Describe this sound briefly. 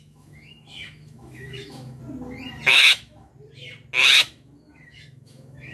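Javan myna calling.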